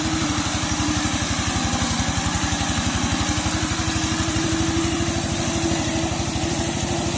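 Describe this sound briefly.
Single-cylinder diesel engine of a two-wheel hand tractor running steadily while it drives a slasher mower through undergrowth, its pitch dipping briefly a few times.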